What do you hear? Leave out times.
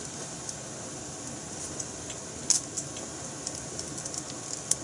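Kitchen clatter.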